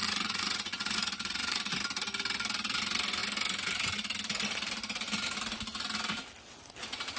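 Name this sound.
hoist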